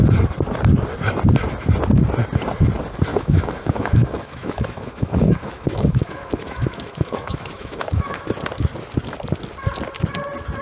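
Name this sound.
gunshot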